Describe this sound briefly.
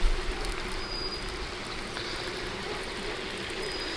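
Baitcasting reel being cast and reeled in.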